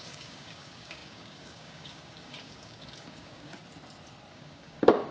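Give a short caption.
Raw potato strips frying in hot oil in a metal kadai.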